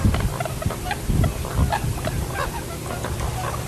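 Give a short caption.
Intermittent clucking, fowl-like animal calls from the reed marsh, over irregular low rumbles, with a few sharp clicks scattered through.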